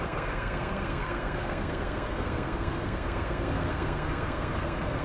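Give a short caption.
Four-cylinder diesel engine of a Mercedes-Benz city bus running as the bus pulls away, heard from the driver's seat.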